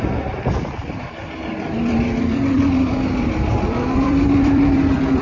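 Truck engine running and revving, its pitch climbing, dropping back, then rising and falling again over the last few seconds, over a low rumble.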